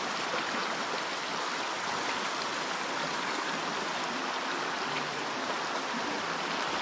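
Shallow rocky mountain stream rushing steadily over stones in a riffle.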